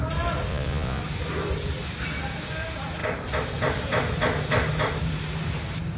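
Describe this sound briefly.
Compressed-air paint spray gun spraying paint onto a steel excavator bucket.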